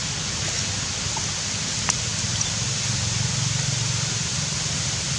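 Steady outdoor background noise: a low rumble with a hiss over it, a little louder in the middle, and a few faint clicks.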